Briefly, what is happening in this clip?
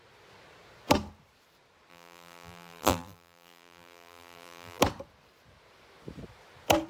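Axe chopping into an old, weathered wooden beam lying on the ground.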